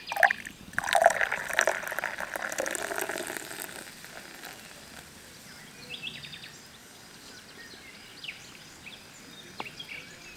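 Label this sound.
pouring liquid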